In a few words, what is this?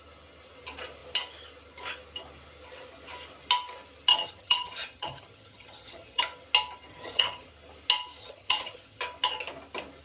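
spoon stirring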